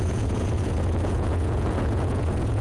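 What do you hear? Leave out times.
Helicopter engine and rotor noise heard from on board in flight: a steady, loud, deep drone with a thin high whine above it.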